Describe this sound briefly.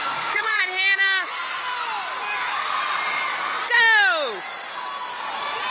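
A poolside crowd of spectators and swimmers cheering and shouting for racers, many voices at once.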